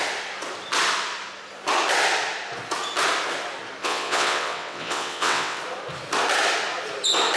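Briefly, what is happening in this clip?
Squash rally.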